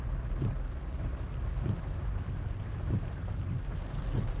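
Steady road and engine noise heard from inside a moving car in rain, with a soft knock repeating about every second and a quarter.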